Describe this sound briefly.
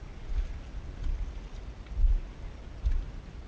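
Wind rumbling on the camera's microphone in gusts, with a few dull thumps.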